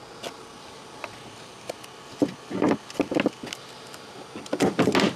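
Utility knife cutting and scraping through the fiberboard sheet wrapped around a lithium battery's cell pack: a few short scraping strokes about two to three seconds in, and a louder cluster about four and a half seconds in.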